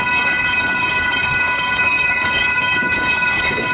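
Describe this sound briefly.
Union Pacific double-stack container train rolling past a level crossing, its wheels and cars making a steady rumble, with a steady high ringing tone over it.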